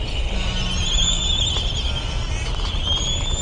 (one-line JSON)
{"title": "United States Minor Outlying Islands - Laysan albatross soundscape ...", "date": "2012-03-13 04:06:00", "description": "Laysan albatross soundscape ... Sand Island ... Midway Atoll ... laysan albatross calls and bill clapperings ... Bonin petrel calls ... open lavaliers ... background noise ... warm with a slight breeze ...", "latitude": "28.22", "longitude": "-177.38", "altitude": "9", "timezone": "Pacific/Midway"}